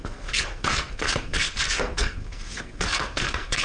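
A deck of tarot cards being shuffled by hand: a quick run of short papery swishes, about four a second.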